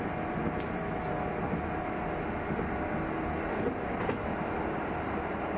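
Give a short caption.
Running sound of Kintetsu 2800 series motor car Mo 2813 heard from inside the car: steady rumble of wheels on rail with the traction motor's hum.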